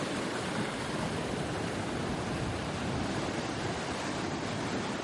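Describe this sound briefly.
Steady wind rushing over the microphone, mixed with surf breaking and washing against the rocks of a jetty.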